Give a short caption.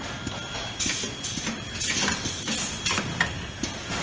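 Irregular clicks, clacks and knocks of parts being handled and seated in a semi-automatic cable assembly bench, with its mechanisms working, over a steady low machine hum.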